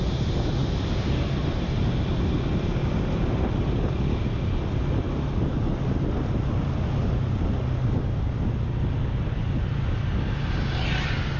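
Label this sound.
motorcycle wind noise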